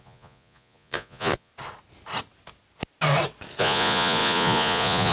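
Bosch 12-volt cordless drill driver on speed two boring into pine with a twist bit: a few light knocks from handling, a short burst of the motor about three seconds in, then steady drilling with an even motor whine through the last two seconds.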